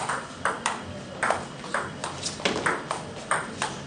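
Table tennis rally: the ball clicks sharply off the bats and the table in a quick, fairly even run of about three hits a second.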